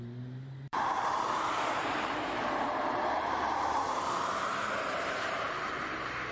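Ferrari 296 GTB's twin-turbo V6 running at low, steady revs. About half a second in, an abrupt cut gives way to the engine running much louder and harder, a dense roar whose pitch dips and then climbs again.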